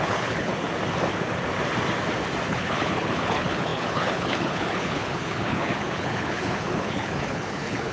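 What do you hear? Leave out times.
Hot-spring geyser spouting: a steady rush and splash of boiling water jetting from a rocky pool.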